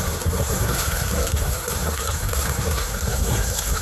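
Rubbish burning in the firebox of an old brick stove, crackling with scattered small pops over a low, uneven rumble.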